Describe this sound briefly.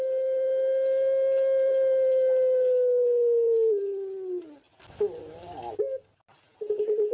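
Ringneck dove of the long-voiced 'puter pelung' type cooing.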